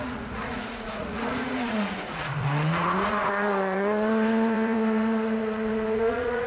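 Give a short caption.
Ford Fiesta rally car engine at full attack.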